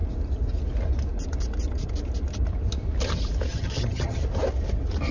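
Car cabin noise: a steady low rumble, with scraping and rustling from something being handled close to the microphone, busiest around the middle.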